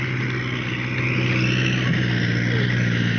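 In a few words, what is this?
tractor engine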